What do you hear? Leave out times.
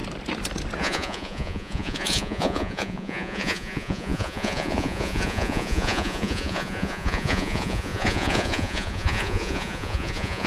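Enduro mountain bike descending a dirt trail at speed: tyres running over rough ground, with the bike clattering and knocking continuously.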